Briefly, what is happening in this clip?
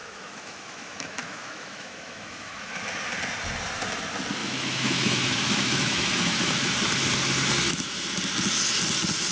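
N-gauge model trains running on plastic-roadbed track: a steady rolling whir of small wheels with frequent light clicks at the rail joints. It grows louder.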